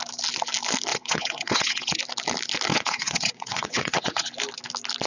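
Foil trading-card pack wrapper crinkling and tearing as it is opened by hand: dense, continuous crackling, with one louder crackle near the end.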